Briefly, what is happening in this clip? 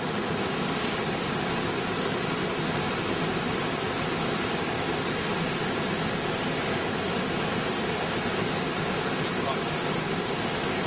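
Steady, loud rushing noise of wind and moving water, with a faint even hum under it.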